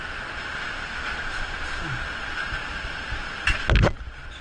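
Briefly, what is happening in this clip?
Steady rushing of wind on the microphone and the whitewater river far below.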